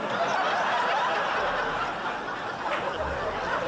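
A live comedy audience laughing at a joke's punchline: steady, sustained crowd laughter.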